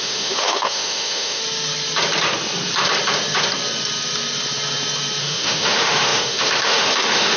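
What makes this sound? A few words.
hand tools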